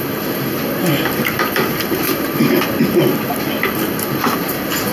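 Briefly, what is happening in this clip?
Eating sounds: forks clicking and scraping on plastic plates and a plastic bowl, with scattered sharp utensil clicks.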